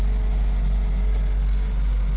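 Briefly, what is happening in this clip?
Vehicle engine and driving noise heard from inside the cab.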